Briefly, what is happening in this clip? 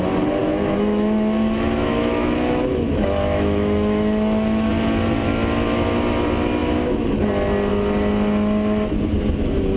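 Racing car's engine heard from inside the cockpit, running hard at speed. Its pitch climbs under throttle and drops sharply several times as the car shifts and slows into corners.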